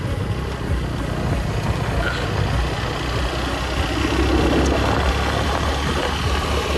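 A motor vehicle's engine running steadily under way, with a low hum and road and wind noise; it grows a little louder about four seconds in.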